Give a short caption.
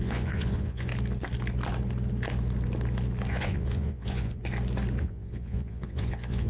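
A metal spoon stirring lumpy flour-and-boiled-water batter in a plastic bowl: irregular scraping and clicking of the spoon against the bowl, over a steady low hum.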